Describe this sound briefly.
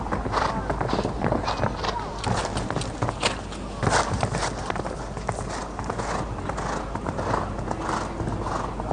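A show-jumping horse's hooves at the canter on sand arena footing: a steady rhythm of footfalls, each stride hitting the ground in turn, over a low outdoor rumble.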